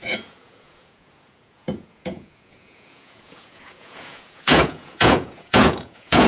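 A few light knocks, then steady hammer blows, about two a second, starting about two-thirds of the way in.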